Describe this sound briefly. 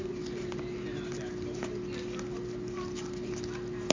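Glossy trading cards handled and flipped through in a stack, giving scattered faint clicks and light card-on-card contact.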